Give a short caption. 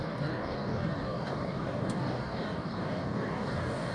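Steady low drone of a passing container ship's engine, a few even hum tones under a constant rushing noise.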